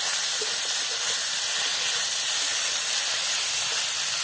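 Pieces of snakehead fish frying in hot oil in a blackened iron wok: a loud, steady sizzle.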